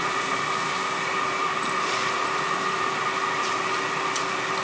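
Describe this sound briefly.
A steady machine hum with a few light metallic clicks, like a forge blower fan running.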